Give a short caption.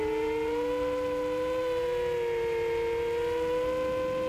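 Quadcopter's electric motors and propellers whining, heard from the camera on the drone itself.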